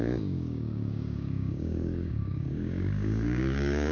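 YCF Bigy pit bike's single-cylinder four-stroke engine revving up and dropping back several times as it is ridden off along a dirt track.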